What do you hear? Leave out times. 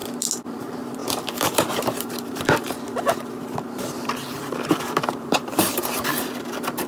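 Packing tape on a cardboard box being cut and torn open with a utility knife, with scattered sharp clicks and tearing sounds as the flaps are pulled back.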